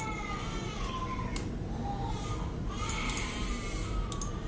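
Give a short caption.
Scattered computer mouse clicks over a steady low hum.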